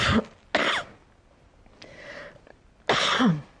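A woman coughing in several short bursts. Two loud coughs come at the start, a softer one about two seconds in, and another loud one near the end, followed by a brief "mm".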